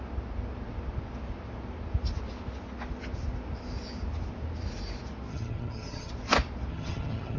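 Paper being handled and smoothed on an open notebook, with soft crinkling rustles in the middle and one sharp click or tap about six and a half seconds in, over a low steady hum.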